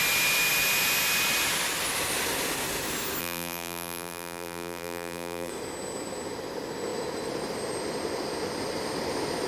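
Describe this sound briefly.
Small jet engine throttled up from idle.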